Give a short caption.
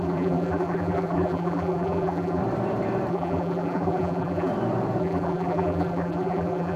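Steady mechanical hum, like a motor or fan running.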